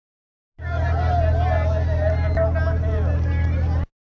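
People's voices and chatter, with a steady low hum underneath; the sound starts just under a second in and cuts off abruptly at the end.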